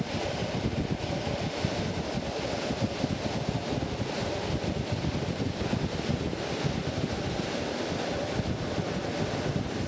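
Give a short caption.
EN57 electric multiple unit running at speed, heard from on board: a steady rumble of wheels on rail.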